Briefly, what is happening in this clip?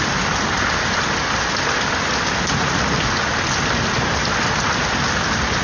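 Heavy rain falling steadily, with water streaming off a roof edge.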